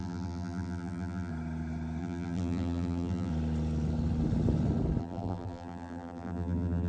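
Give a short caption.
Kubota DC-93 combine harvester's diesel engine running steadily with a constant hum while cutting rice.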